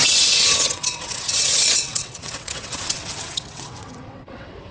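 Dry macaroni being poured and rattling into a steel cooking pot, with a loud clattering rush at the start and scattered rattles after it.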